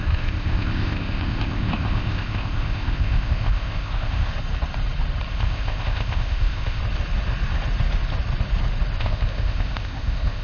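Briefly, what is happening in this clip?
Motorcycle engine running steadily at cruising speed under a loud rush of wind and road noise on the camera's microphone.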